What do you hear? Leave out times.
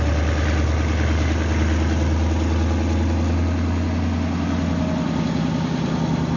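Diesel locomotive engine running under load as it pulls a passenger train away from a station, its low drone growing louder as it nears.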